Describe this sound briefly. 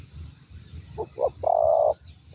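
Spotted dove cooing.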